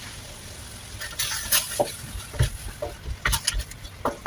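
Wooden spatula stirring a thick potato curry in a wok, with scattered scrapes and soft knocks against the pan starting about one and a half seconds in and coming more often toward the end.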